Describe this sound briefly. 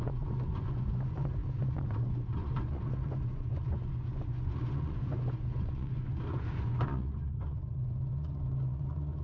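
Morris 1100's four-cylinder engine running steadily at low revs, heard from inside the stripped cabin.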